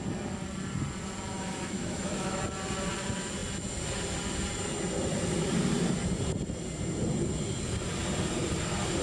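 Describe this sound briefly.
FLYPRO X600 hexacopter's six electric motors and propellers buzzing in flight, over a steady lower hum. Several tones waver up and down together as the motor speeds adjust.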